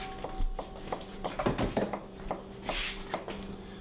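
Kitchen knife tapping through soft cooked parsnip onto a plastic cutting board as it is cut into small pieces: a run of irregular light knocks.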